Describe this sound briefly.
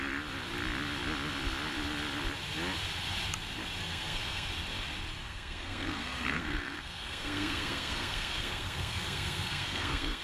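A dirt bike engine ridden hard on a motocross track, revving up and down with the throttle.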